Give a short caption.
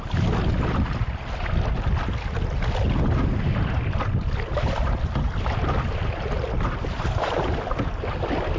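Wind buffeting the microphone with a steady low rumble, while small waves lap and splash irregularly against a kayak's bow.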